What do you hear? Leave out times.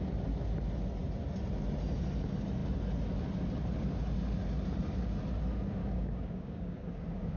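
Diesel locomotives running as they roll slowly past: a loud, steady engine drone with a low hum.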